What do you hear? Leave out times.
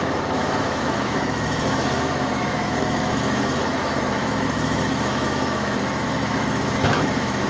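Wood-Mizer LT40 hydraulic bandsaw mill running steadily under load as its band blade cuts through a monkey puzzle log, with a few sharp clicks.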